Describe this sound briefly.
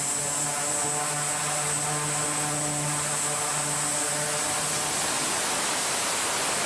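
E-2 Hawkeye's twin turboprop engines running on the catapult, their propellers giving a steady hum of several pitched tones over a rushing noise.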